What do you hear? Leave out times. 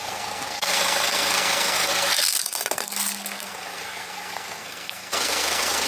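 Car engine idling as the tyre rolls slowly over plastic toy vehicles. About five short bursts of plastic cracking and crunching as each toy is crushed.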